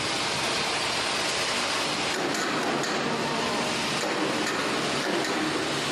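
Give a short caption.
Machinery running steadily.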